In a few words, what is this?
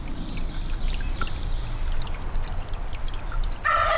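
turkey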